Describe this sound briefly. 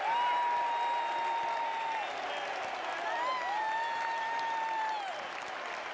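Football stadium crowd cheering a goal: loud yells from fans.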